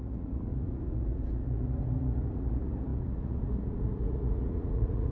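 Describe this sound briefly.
BMW X1 20d's 2.0-litre four-cylinder diesel engine running under acceleration.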